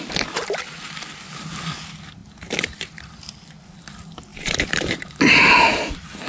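Scattered crunching and rustling from a freshly caught bass being handled on a sandy, twiggy bank, with one louder rustling burst about five and a half seconds in as the hooked bass thrashes on the line.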